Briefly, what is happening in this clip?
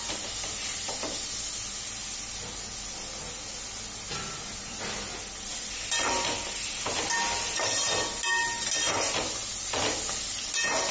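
Fenugreek leaves and onions frying in an aluminium pot with a steady sizzle.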